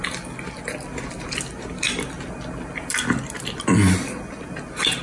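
A person chewing a mouthful of churro cheesecake taco close to the microphone: soft, wet mouth sounds with a few small crunchy clicks, and a short hum from the eater about three and a half seconds in.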